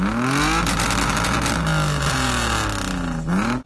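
A parked Nissan sedan's engine free-revved through its aftermarket exhaust: one long rev that climbs over the first second and falls back, then two more blips, the last one sharp. It cuts off abruptly near the end.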